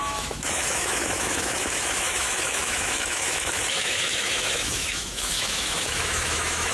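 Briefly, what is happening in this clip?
Water gushing from a garden hose and splashing as raw chicken pieces are washed under it.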